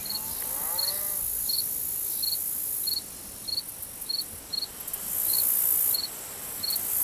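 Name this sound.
insects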